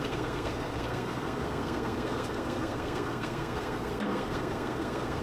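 An old chocolate melting machine running with a steady mechanical drone, a machine the users call "a little loud". One sharp metallic click about three and a half seconds in.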